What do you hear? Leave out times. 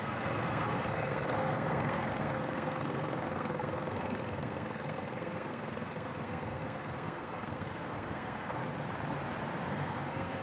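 Road traffic heard from a bicycle: motor vehicles running and passing.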